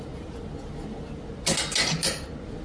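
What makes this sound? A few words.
click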